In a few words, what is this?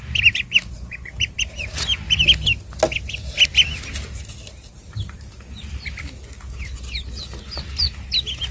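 duckling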